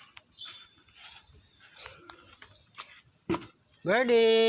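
Insects chirring steadily in a high, even hiss. Near the end a person's voice calls out loudly in one drawn-out call that rises, then holds its pitch.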